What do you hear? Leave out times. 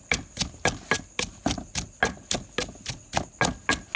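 Wooden pestle pounding shredded green mango in a stone mortar.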